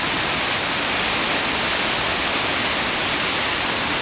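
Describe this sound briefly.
A cascade of Iguazú Falls rushing steadily, a dense, even hiss of falling whitewater with no letup.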